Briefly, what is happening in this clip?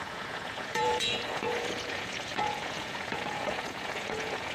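Hot oil sizzling steadily as whole chickens deep-fry.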